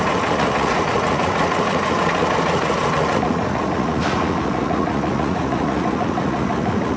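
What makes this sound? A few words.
tractor engine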